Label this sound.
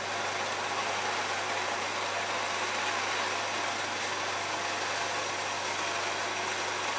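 sieve shaker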